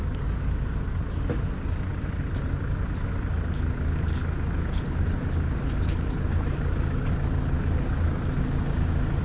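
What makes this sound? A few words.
truck engine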